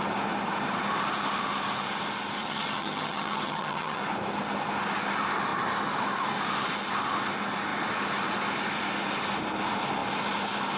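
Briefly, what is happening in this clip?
Gas torch flame burning steadily with an even rushing noise as it is played over lead in a steel pot, with a steady low hum underneath.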